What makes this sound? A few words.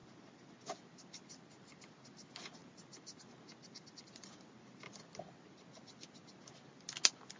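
marker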